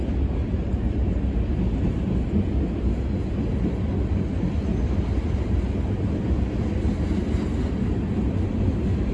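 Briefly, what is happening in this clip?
Norfolk Southern freight train's tank cars and gondola rolling past.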